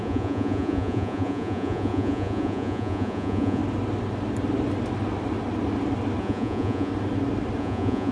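Steady low mechanical hum with an even hiss over it, with a couple of faint ticks about halfway through.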